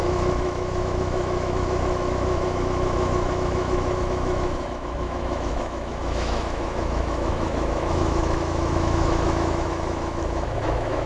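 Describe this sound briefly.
Honda Super Cub 110's small air-cooled single-cylinder four-stroke engine running steadily while riding, with road and air noise.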